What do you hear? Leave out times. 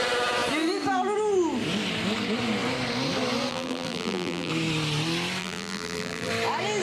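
Sport motorcycle engines revving hard, their pitch rising and falling again and again, over a steady hiss of a spinning, skidding rear tyre during stunt riding.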